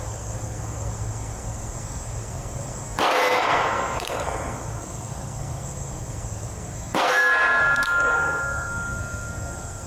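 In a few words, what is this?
revolver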